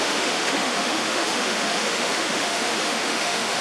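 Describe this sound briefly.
A steady, even hiss at a constant level, with no separate sounds standing out.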